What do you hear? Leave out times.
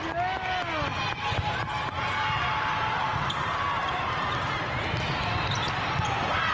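Indoor volleyball rally in a large hall: sneakers squeak on the sport-court floor.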